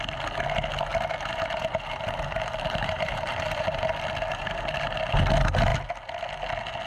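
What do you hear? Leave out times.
Fire hose spraying water under pump pressure.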